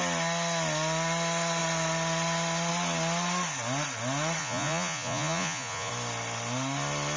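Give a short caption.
Husqvarna 365 Special two-stroke chainsaw ripping lengthwise through a teak log at full throttle, its engine pitch dipping and recovering again and again as the chain loads up in the cut.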